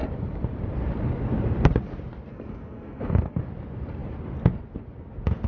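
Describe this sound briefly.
Aerial firework shells bursting in quick succession: a steady rumble of booms and crackle, broken by sharp, louder bangs.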